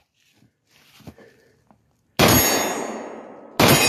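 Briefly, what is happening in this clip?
Two Glock 19 9mm pistol shots.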